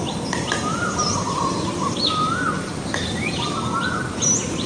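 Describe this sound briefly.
Many birds chirping over a low background hiss.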